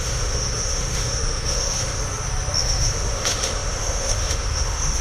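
Steady high-pitched chorus of insects, crickets or similar, over a constant low rumble, with a few faint ticks.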